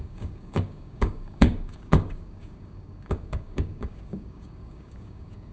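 A quick, irregular run of about ten sharp knocks or taps of something hard, the loudest two near the middle, ending about four seconds in.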